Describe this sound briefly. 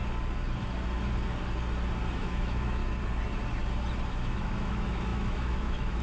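New Holland tractor's diesel engine running steadily while driving.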